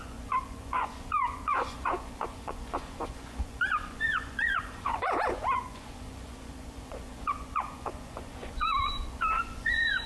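Three-week-old Boston Terrier puppies whimpering, short high-pitched cries that fall in pitch, coming in scattered clusters with the loudest about five seconds in.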